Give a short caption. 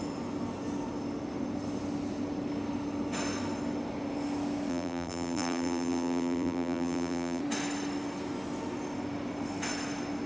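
Twin-line steel tube drawbench running: a steady machine hum that swells and fades in stretches.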